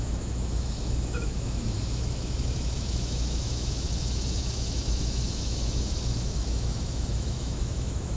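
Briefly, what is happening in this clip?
Steady high-pitched chorus of insects in summer vegetation, swelling and fading slightly, over a low rumble, with a few faint short chirps.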